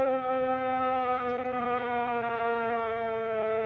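An alarm siren sounded to celebrate a big card pull: one long, rich tone that falls slowly in pitch as it winds down.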